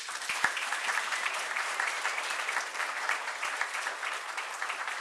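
An audience applauding: dense clapping that breaks out suddenly and keeps up steadily.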